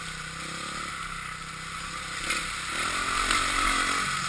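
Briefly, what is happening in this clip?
2005 Honda CRF450R's single-cylinder four-stroke engine revving up and down through a motocross lap, rising and falling with the throttle.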